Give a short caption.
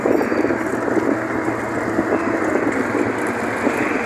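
Street noise with a motor vehicle engine running.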